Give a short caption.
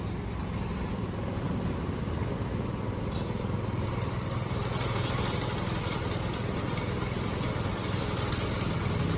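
Walk-behind sickle-bar grass mower's 7 HP engine running steadily as the machine is pushed along.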